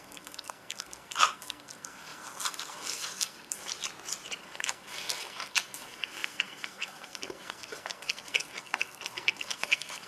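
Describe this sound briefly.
Close-up eating sounds: irregular sharp clicks and scrapes of a utensil against a plastic takeout tray as rice is mixed into braised monkfish sauce, together with wet chewing and lip-smacking.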